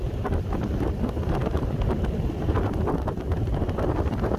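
Heavy wind buffeting the microphone of a moving motorcycle, over the bike running along a wet road.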